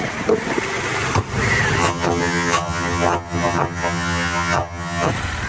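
A series of sharp knocks, about eight at uneven intervals, over a steady low engine hum.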